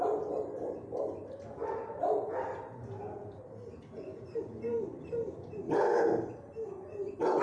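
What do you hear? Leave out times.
Dogs barking in shelter kennels.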